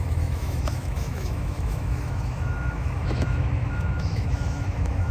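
A vehicle's reversing alarm beeping, an even row of short single-pitch beeps about one and a half a second, starting about one and a half seconds in, over a steady low rumble.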